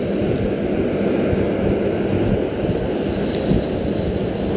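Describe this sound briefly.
Wind buffeting the microphone outdoors: a steady low rushing noise with a few faint ticks.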